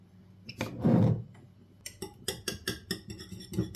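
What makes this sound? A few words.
whisk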